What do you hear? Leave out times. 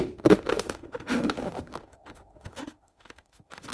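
Fingers squeezing and rubbing a liquid-filled rubber balloon: dense runs of crackling, squeaky rubber noises in two long stretches, thinning out later.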